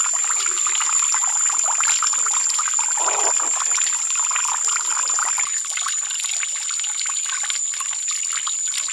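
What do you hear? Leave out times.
Water trickling and pouring, with a steady high-pitched whine over it.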